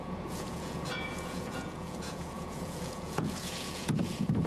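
Loose plastic sheeting on a round hay bale flapping and crackling in the wind, with wind rumbling on the microphone and a few sharp crackles near the end.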